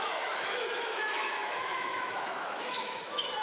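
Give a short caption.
Game sounds in a school gymnasium: many voices from players and spectators talking over one another, no words clear.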